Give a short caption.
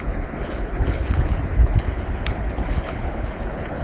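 Footsteps crackling and scraping along a leafy woodland trail over a steady outdoor noise.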